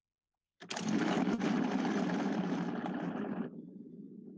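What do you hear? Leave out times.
A few sharp knocks and taps.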